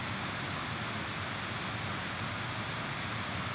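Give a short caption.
Steady rushing of flowing river water: an even hiss with no breaks.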